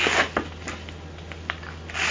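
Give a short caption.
A small knife blade slitting open a padded mailer envelope.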